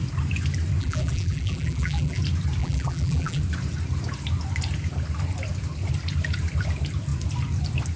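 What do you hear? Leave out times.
Rain falling on a fish pond's surface, the drops landing as scattered, irregular drips over a steady low rumble.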